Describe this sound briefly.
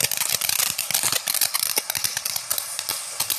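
Fountain firework burning with a dense, rapid crackling.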